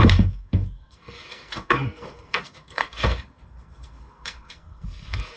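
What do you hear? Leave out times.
Cardboard backing cards being pulled and torn off two small pick mattocks, with rustling, scraping and irregular clicks and knocks as the tools are handled on the bench.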